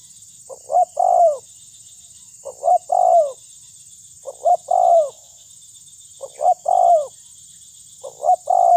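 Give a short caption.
Spotted dove cooing.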